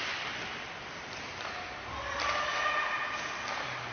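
Ice hockey play on an indoor rink: a sharp crack right at the start as sticks and puck meet at the faceoff, then steady rink noise of skates and sticks on the ice, with a player shouting about two seconds in.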